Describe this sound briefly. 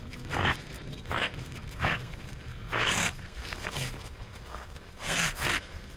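Otter calling.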